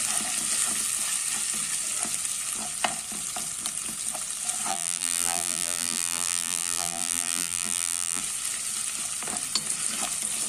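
Vermicelli and tomato paste frying in oil in a granite-coated nonstick pot, sizzling steadily while a wooden spoon stirs and scrapes through it. Scattered light clicks of the spoon against the pot, one sharper click about two and a half seconds in.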